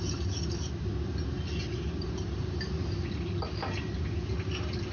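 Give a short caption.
Steady hum of lab fume-hood ventilation.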